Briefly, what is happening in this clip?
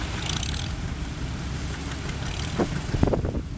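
Several vintage farm tractors running as they drive slowly past in a line: a steady low engine sound with a few brief louder thumps.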